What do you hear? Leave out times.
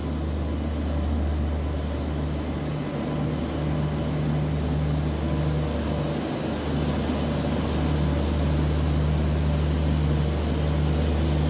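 WAP7 electric locomotive hauling a passenger train, running slowly alongside a platform with a steady low hum.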